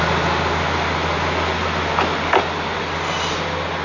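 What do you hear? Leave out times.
Two-car KiHa 40 diesel railcar train running past and away: loud wheel-on-rail noise fades as it recedes while a low, steady diesel engine drone holds.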